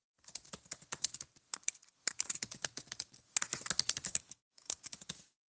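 Computer keyboard keys clicking as a password is typed, in quick runs of keystrokes with short pauses between, stopping shortly before the end.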